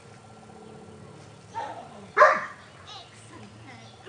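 Flat-coated retriever barking once, loudly and briefly, about two and a half seconds in, with a softer sound just before it.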